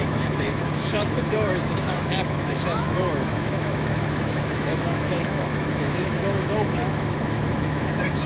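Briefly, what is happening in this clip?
A vehicle engine idling steadily, a constant low hum, with faint distant voices and a few sharp pops from a fully burning school bus.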